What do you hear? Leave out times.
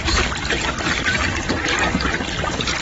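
Ducks splashing and dabbling in a small plastic pool of fresh water, with a few short animal calls.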